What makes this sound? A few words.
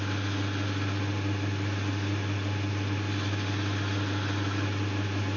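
lathe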